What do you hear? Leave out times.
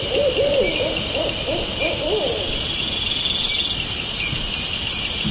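A chorus of night insects, crickets and bush-crickets, chirping in steady pulsing trains that swell and fade in overlapping layers.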